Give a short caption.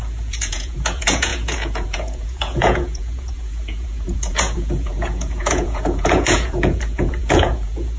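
Irregular small clicks, taps and scrapes of a laptop's plastic case, hinge parts and screws being handled during reassembly, in scattered clusters over a steady low hum.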